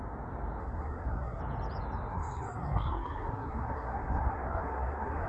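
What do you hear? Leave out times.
Distant Airbus A330 Voyager twin-engine jet on final approach, a low rushing hum with a faint steady whine that grows gradually louder.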